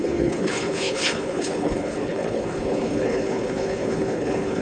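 Tevo Tornado 3D printer running with a steady electric hum, with a few short scraping or rubbing noises in the first second and a half.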